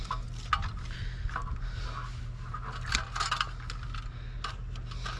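Wires being pulled and cut out of a sheet-metal electrical box: irregular scraping, small metallic clinks and clicks from the wires, cutters and metal panel, over a steady low hum.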